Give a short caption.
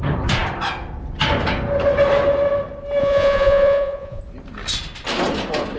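Steel loadout gates and a stock-trailer gate being unlatched and swung: repeated metal clanks and rattles.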